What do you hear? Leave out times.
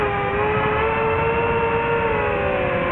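DJI FPV quadcopter's motors and propellers whining, several pitches moving together with the throttle.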